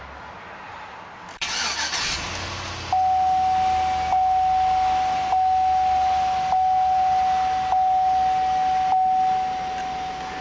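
2003 Chevrolet Avalanche's 5.3-litre Vortec V8 cranked briefly by the starter, catching about two seconds in and settling to idle. About a second later a dashboard warning chime starts, pulsing about once a second for roughly seven seconds before fading; the chime is the loudest sound.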